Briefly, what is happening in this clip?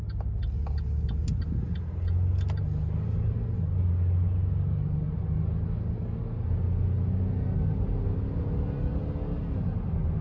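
Cabin sound of a 2011 Chevrolet Traverse's 3.6-litre V6 accelerating on the road.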